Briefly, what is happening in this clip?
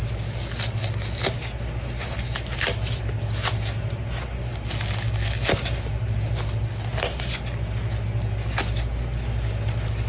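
Dry sponge being torn apart by hand.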